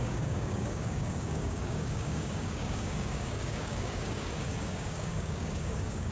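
Water running steadily down a rock-garden water feature: an even rushing sound with a low hum underneath.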